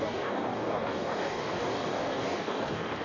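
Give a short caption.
Diesel freight locomotive approaching slowly at the head of a freight train.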